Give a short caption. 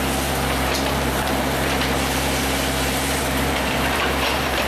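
Excavator engine running steadily under hydraulic load while an MTCR 04 hydraulic demolition shear crushes a reinforced concrete beam, with irregular crunching and cracking of concrete breaking up in its jaws.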